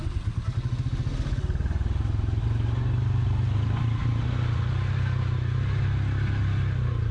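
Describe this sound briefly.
Motorcycle engine running as the bike climbs a rutted dirt trail.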